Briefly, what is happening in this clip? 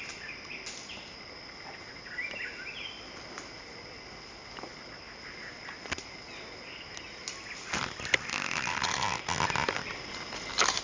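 Rainforest ambience: a steady high-pitched drone with scattered short bird chirps and a few sharp clicks.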